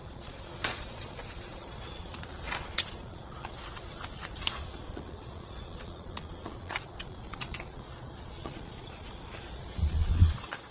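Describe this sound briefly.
Insects chirring in one steady, unbroken high-pitched drone.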